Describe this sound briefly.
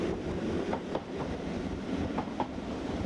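Railway carriage running along the track, heard from inside the rear cab: a steady wheel-on-rail rumble with scattered short knocks and clatter.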